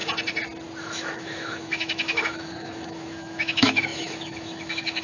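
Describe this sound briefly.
Frog calling at night.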